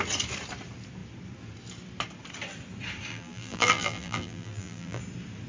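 Pieces of old scrap wood knocking and clattering against each other as a hand rummages through a heap of sticks, in a few scattered knocks with the loudest clatter about three and a half seconds in. A steady low hum runs underneath.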